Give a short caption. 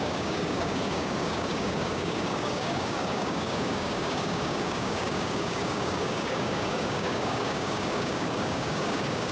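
Potato washer running: a steady rush of spraying and pouring water, with the rumble of the machine and tumbling potatoes underneath.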